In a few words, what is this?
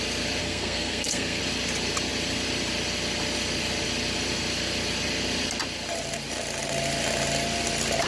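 arc welding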